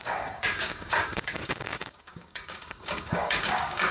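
Irregular clicks, knocks and scrapes of metal parts being handled: a differential carrier with its tapered roller bearing.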